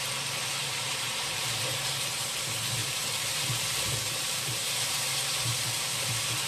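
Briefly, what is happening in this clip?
Leaves sizzling in hot oil in a wok, stirred with a wooden spatula, over a low steady hum.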